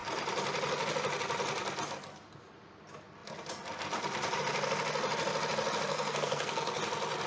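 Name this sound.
sewing machine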